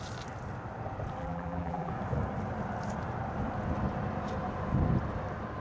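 Wind rumbling on the microphone, with a faint steady hum under it and a stronger gust about five seconds in.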